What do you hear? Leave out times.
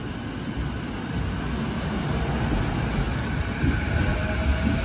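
JR East E233-5000 series electric train pulling out and accelerating past.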